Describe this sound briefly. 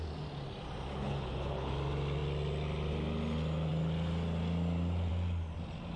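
Heavy diesel truck engines running hard.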